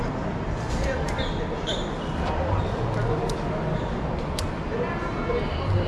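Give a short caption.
Clothes hangers clicking and scraping along a clothes rack as jerseys are pushed aside one after another, with fabric rustling. Sharp clicks come scattered all through it.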